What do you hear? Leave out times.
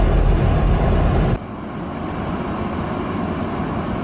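Road and engine noise inside a moving car: a steady low rumble.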